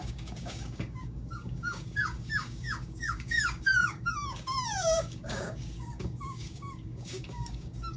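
Four-week-old puppies whimpering: a quick run of short cries, each falling in pitch, then one longer falling cry about halfway through.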